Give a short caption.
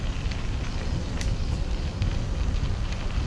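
Wind buffeting the microphone, a steady low rumble.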